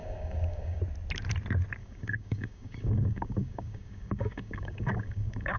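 Water splashing and sloshing around a handheld camera on a pole as a snorkeler comes up through the surface beside a boat, with irregular splashes over a low steady rumble.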